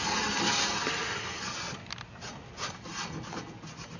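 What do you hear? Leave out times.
A portable basketball goal's pole and backboard being handled and adjusted.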